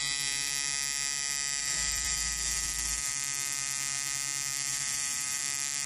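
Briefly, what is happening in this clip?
Tattoo machine buzzing steadily as its needle works ink into skin.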